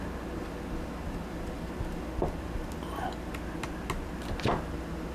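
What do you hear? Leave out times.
A few short, sharp taps and clicks of a paintbrush against a resin jar while resin is brushed onto a fiberglassed wing, over a steady low room hum.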